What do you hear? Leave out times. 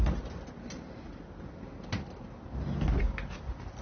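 An old refrigerator's doors being opened and handled.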